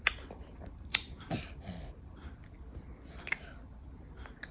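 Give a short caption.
A baby chewing soft omelet, with faint mouth sounds and irregular sharp wet smacks and clicks of the lips and tongue.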